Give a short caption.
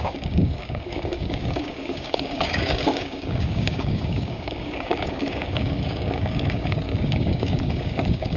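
Mountain bike riding over a rough dirt and grass trail: tyres rumbling on the uneven ground and the bike rattling and knocking over the bumps.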